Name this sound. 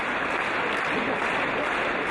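audience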